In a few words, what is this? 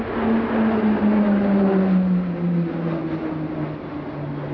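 turboprop aircraft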